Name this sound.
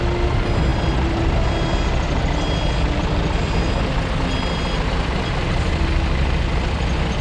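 fire truck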